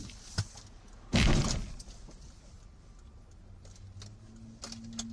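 A motorcycle collides with the front of the car: one loud crash about a second in, heard from inside the car, a sharp impact that dies away within half a second. A few small knocks and a low hum follow.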